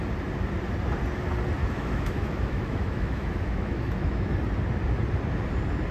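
Steady low rumble of city street traffic, even throughout with no single event standing out.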